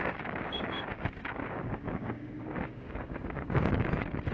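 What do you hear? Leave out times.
Riding motorcycle's engine running under wind buffeting on the microphone.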